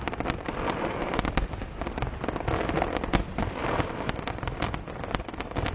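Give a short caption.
Castillo aerial fireworks display in its closing barrage: shell bursts and crackle follow one another without a break, so the bangs merge into one continuous din.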